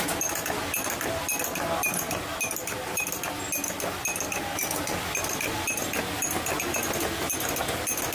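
A metal spoon clinking against small glass tumblers of chai as the tea is stirred one glass after another: quick, light ringing clinks, several a second.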